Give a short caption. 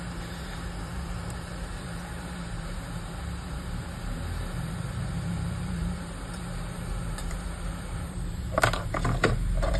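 Steady blowing hum of a hot-air rework station.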